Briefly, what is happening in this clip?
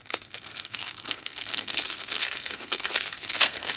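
Foil trading-card pack wrappers being crinkled and torn open by hand, in irregular rustling bursts, with a few soft knocks as the cards and packs are handled.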